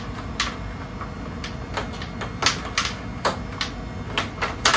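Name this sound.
tabletop hockey game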